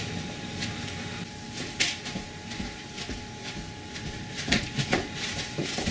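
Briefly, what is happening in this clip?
Soft thumps and fabric rustling from feet wrapped in a cotton pillowcase moving across carpet.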